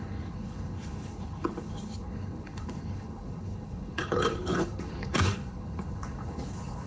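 Outex glass dome port and its black plastic ring being pressed onto the cover's flange by hand: a rubbing scrape a little after four seconds, then one sharp click about a second later as the parts meet.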